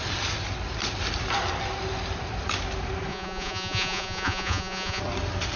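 Two sharp chops of a knife blade into the woody base of a bush, about a second and a half apart, the first the louder, with light rustling of leaves and brush over a steady low rumble.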